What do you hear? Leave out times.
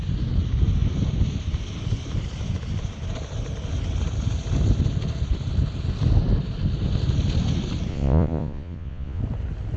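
Wind buffeting the microphone, a steady low rumble.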